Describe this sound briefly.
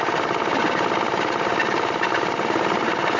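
A rail section car's (speeder's) small engine running steadily as the car travels along the track.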